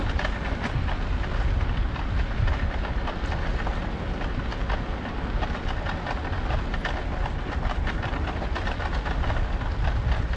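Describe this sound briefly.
Wind buffeting the microphone over a bicycle's rolling rumble and a dense, continuous rattle.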